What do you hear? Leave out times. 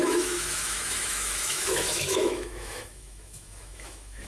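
Bathroom tap running into the sink to rinse off between shaving passes.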